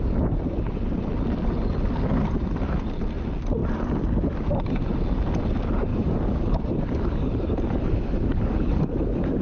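Wind buffeting the microphone over the steady rumble of mountain bike tyres rolling fast along a dirt singletrack.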